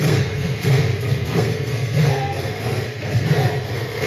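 A large congregation's devotional nam chanting with rhythmic accompaniment, a dense low sound that rises and falls in a steady beat.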